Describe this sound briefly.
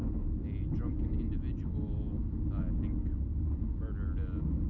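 Steady low rumble inside a passenger train carriage, with people talking in the background.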